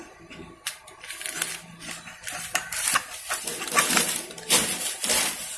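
Metal clicks and scrapes as the cap on a Royal Enfield Bullet 350 front fork tube is pressed down by hand against the fork spring and turned into its threads. The clicks come irregularly and grow louder in the second half.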